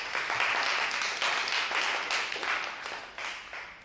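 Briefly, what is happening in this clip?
Audience applauding.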